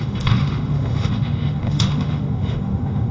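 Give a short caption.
A low steady hum with a few scattered clicks and soft knocks, as a cat brushes against the live-cam camera.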